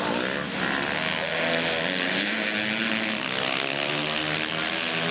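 Several dirt-bike engines in a flat-track race, revving up and down as they come through a turn and down the straight, the pitches of the different engines overlapping.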